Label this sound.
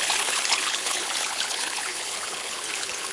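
ambient noise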